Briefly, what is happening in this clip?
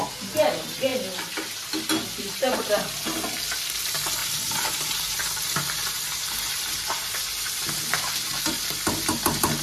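Oil sizzling steadily in a steel kadai on a gas burner.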